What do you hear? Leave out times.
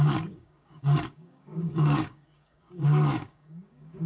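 Male lion roaring.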